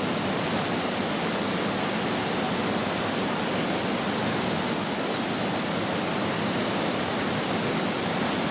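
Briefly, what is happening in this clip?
Chamang Waterfall's falling water rushing loudly and steadily, an unbroken wash of noise with no let-up.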